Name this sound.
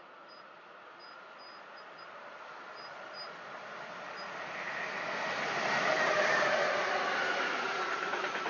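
train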